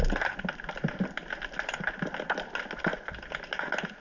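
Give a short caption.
Underwater ambience picked up by a submerged camera: a dense, irregular crackle of many sharp clicks, with a faint steady hiss underneath.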